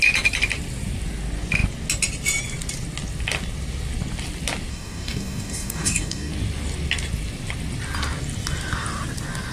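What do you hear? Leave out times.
Steel slotted spoon clinking and scraping against a small iron kadai while a noodle puff fries in hot oil with a faint sizzle.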